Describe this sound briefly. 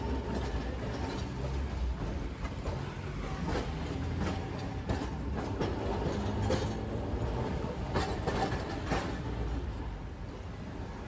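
Electric tram car running along a street track: a steady rumble from wheels on the rails, with scattered clicks as the wheels cross rail joints.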